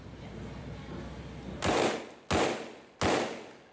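Three gunshots about two-thirds of a second apart, starting a little before halfway, each with a short fading echo.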